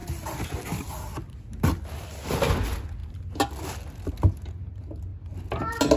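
Plastic wrapping and cardboard rustling as an enamel tray is worked out of its packing box by hand, with a few light knocks about one and a half, three and four seconds in.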